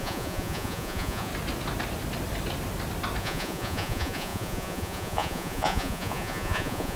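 Light clicks and taps of a metal spoon and knife working soft pastry cream, with a sharper clink of the spoon against the cream bowl about five and a half seconds in.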